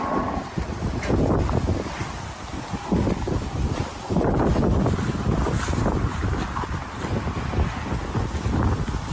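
Wind buffeting the microphone in uneven gusts, loudest about four and a half seconds in.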